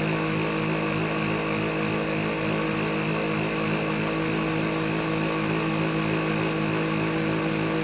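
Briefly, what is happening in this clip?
Dyson V7 cordless stick vacuum running at maximum power with its Motorhead brush roll spinning, the nozzle sealed onto an airflow test box: a steady high whine over a dense hum.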